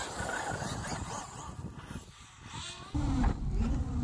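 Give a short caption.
Radio-controlled car's motor being driven hard.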